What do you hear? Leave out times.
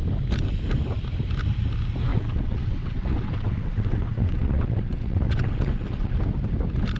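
Wind buffeting the microphone: a steady, loud low rumble, broken by a few brief sharp sounds.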